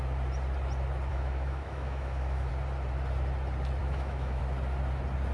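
Shallow river rapids rushing steadily, under a steady low rumble. Faint short chirps of small birds come about half a second and half a second in.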